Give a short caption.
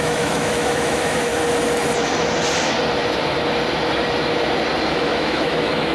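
81-71 series metro train standing at an underground platform with its doors open, giving a steady, loud running noise with a held humming tone.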